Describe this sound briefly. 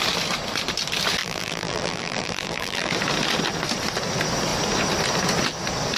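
Sago palm fronds rustling and crackling as they are handled and laid in place.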